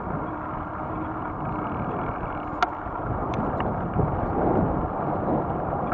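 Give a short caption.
Steady rushing wind and rolling noise picked up by a camera mounted on a moving bicycle.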